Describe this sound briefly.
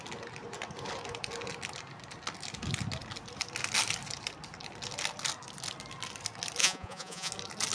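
A plastic snack-cake wrapper crinkling and rustling as hands tear and peel it open, with irregular sharp crackles.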